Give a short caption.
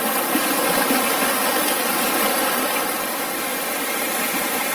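Mountain stream rushing over rocks in shallow rapids.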